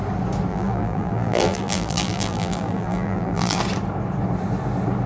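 A sharp tap about a second in, followed by short bursts of crackling rustle, over a steady low hum.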